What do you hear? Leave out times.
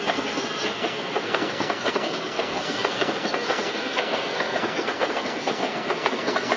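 JR West electric train running past on the station tracks, its wheels clicking steadily over rail joints and points.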